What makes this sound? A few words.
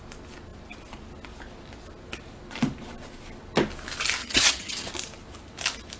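foil wrapper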